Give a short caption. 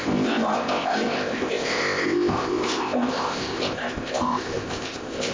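Indistinct people's voices.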